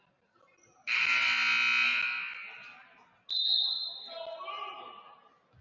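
Gymnasium scoreboard buzzer sounding about a second in, held for about a second and fading away in the hall's echo, followed about two and a half seconds later by a second, shorter high-pitched blast.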